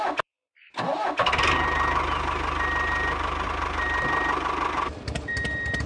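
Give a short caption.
Walking-tractor (power tiller) engine starting and running steadily.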